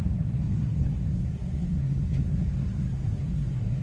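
A vehicle engine running at steady revs: a low drone that holds one pitch and stops abruptly at the very end.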